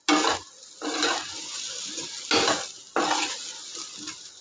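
Spatula stirring chopped okra in a metal kadai, several short scraping strokes against the pan, over a faint sizzle of the okra frying on a low flame.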